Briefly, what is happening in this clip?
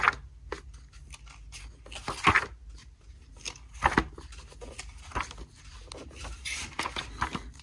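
Paper pages of an old hardcover book, made around 1930, being turned and smoothed down by hand: a string of short paper rustles and flaps at irregular intervals.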